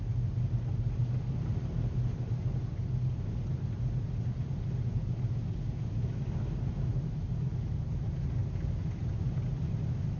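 Steady low rumble and hiss of a car driving, heard from inside the cabin.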